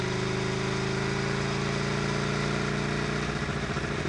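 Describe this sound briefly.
Motorcycle engine running steadily under way, heavily mixed with wind and road rush on a camera mounted by the rear wheel. The engine note shifts briefly a few times.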